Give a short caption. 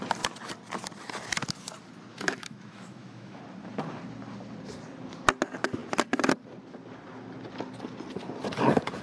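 People settling in wooden church pews: rustling of clothes and paper, with scattered sharp knocks and clicks against the wood.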